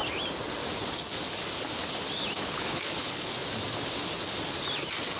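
Night-time field ambience of crickets chirring steadily, with a few short, high chirps scattered through it and a faint click or two.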